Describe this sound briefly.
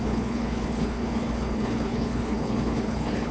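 Steady low background hum with no other sound events.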